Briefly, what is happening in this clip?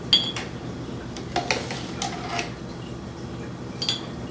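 Metal spoon clinking and tapping faintly against a glass jar and a plastic cup while sugar water is spooned down the inside of the glass: a handful of light, scattered clinks, some with a short ring, over a low room hum.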